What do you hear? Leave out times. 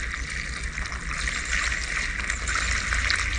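Muddy water pouring steadily from the open end of a black plastic water pipe onto leaves and ground, with small splashes. The line is being flushed.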